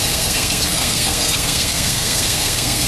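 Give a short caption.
Heavy thunderstorm downpour: a steady, even hiss of hard rain falling.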